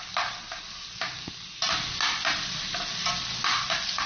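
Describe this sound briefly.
Green chillies and ginger-garlic paste sizzling in hot oil in a frying pan, with a steady hiss. A spoon stirs them and knocks and scrapes against the pan in irregular sharp clicks.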